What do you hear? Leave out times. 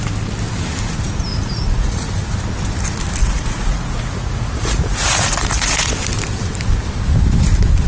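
Rustling and crackling of dry grass and nest material as a hand parts the cover of a rabbit nest, with a steady low rumble underneath.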